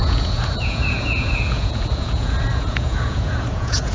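A bird calling three short notes in quick succession about a second in, faint over a low steady outdoor background.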